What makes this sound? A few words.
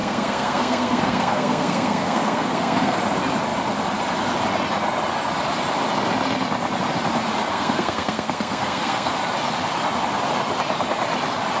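train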